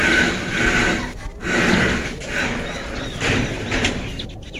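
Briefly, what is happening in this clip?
Birds chirping over farmyard ambience.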